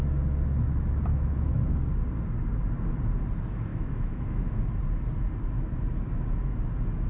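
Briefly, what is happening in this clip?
A car driving, with steady engine and road rumble.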